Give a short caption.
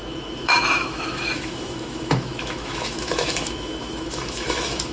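A metal ladle clinking against a stainless steel stockpot while chicken pho broth is ladled into a bowl, with a faint pour of liquid between the clinks. Four sharp clinks.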